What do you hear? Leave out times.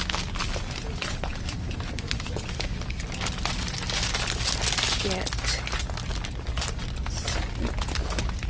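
Crinkling and rustling of a foil package and plastic bottle carried in hand, in irregular bursts, over a steady low hum.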